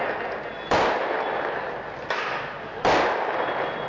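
Firecrackers going off: three sudden loud bangs, about a second in, just past two seconds and at three seconds, each fading out in a long echo.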